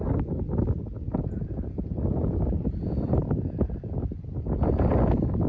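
Wind buffeting the microphone as a loud, rough rumble, with footsteps on an OSB plywood subfloor deck.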